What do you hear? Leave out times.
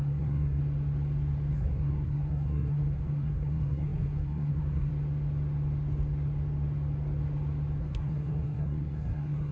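Car driving along a highway.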